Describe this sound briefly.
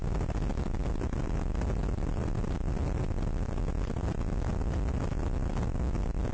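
Outboard motor of a small skiff running steadily under way, loud and unbroken.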